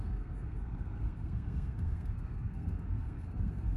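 Steady low rumble of a moving car's road noise.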